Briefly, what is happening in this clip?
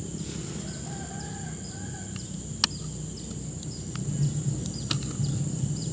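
Chickens clucking in the background over a steady high-pitched whine, with a few sharp clicks.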